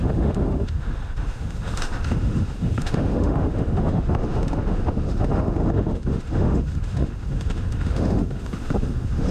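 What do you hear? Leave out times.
Downhill mountain bike ridden fast down a rough dirt trail, heard from a camera mounted on the bike or rider: a steady rumble of tyres and wind on the microphone, with constant rattling and clattering knocks from the bike over bumps.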